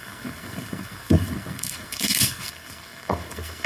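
Small plastic model-kit wall and window pieces being handled and set down on a tabletop: a handful of light clicks and taps, the loudest cluster about two seconds in.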